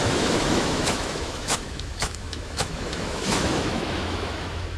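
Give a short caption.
Surf washing on the shore, swelling and easing.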